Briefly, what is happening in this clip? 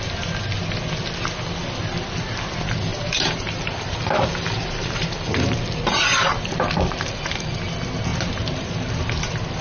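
Soybean-chunk and potato curry bubbling and sizzling in a pan.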